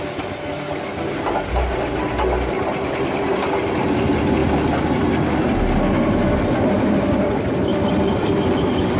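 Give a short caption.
Steam roller driving slowly past on a gravel road, its steam engine chuffing and the heavy rolls rumbling over the ground.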